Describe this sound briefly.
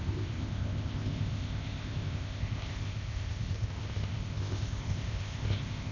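Motorcycles and trikes riding slowly past one after another, their engines rumbling. Several times an engine rises in pitch as a machine accelerates away.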